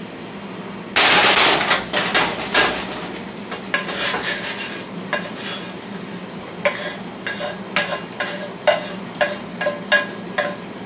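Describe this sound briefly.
Metal cookware clattering: two loud clanks from a pot and its lid.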